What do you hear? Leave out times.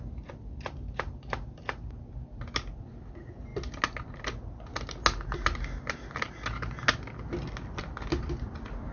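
Irregular small clicks and taps of the plastic casing of a Sony WM-FS495 Walkman cassette player as it is handled and taken apart.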